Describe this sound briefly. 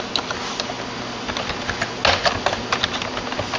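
Typing on a computer keyboard: irregular keystrokes in small runs.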